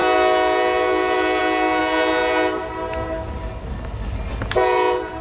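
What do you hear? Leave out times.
A lashup of NYS&W diesel locomotives running past, their engines rumbling low while the wheels click regularly over the rail joints.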